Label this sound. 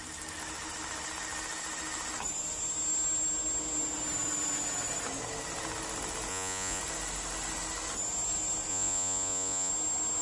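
electric drill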